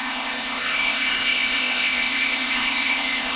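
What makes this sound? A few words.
heat gun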